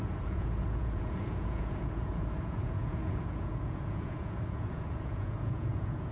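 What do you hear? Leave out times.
Mercedes-Benz 300TD turbodiesel cruising at highway speed, heard from inside the cabin: a steady engine drone mixed with road and wind noise.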